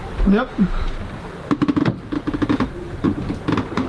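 Short clicks and knocks of mugs and crockery being handled in a sailboat's galley, in two quick clusters: about two seconds in and again near the end.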